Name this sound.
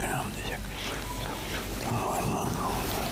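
voice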